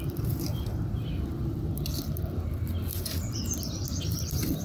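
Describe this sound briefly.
Dry twigs and sticks crackling and snapping as they are pushed into a small kindling fire in a clay pot, over a steady low rumble, with a few bird chirps.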